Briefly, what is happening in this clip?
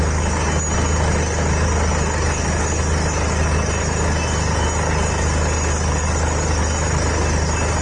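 Truck-mounted borewell drilling rig running steadily at full work: its diesel-driven compressor and drilling machinery give a loud, unbroken mechanical drone with a low hum, while compressed air blows rock dust out of the bore.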